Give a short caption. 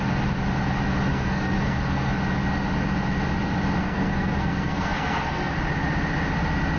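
Class 156 Sprinter diesel multiple unit under way, heard from inside the carriage: the steady drone of its underfloor Cummins diesel engine with a thin high whine.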